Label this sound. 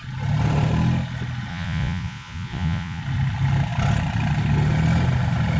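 tractor engine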